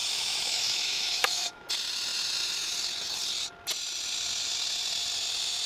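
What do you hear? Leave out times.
TIG welding arc on stainless steel: a steady hiss from the torch, broken a few times by sharp clicks and short gaps.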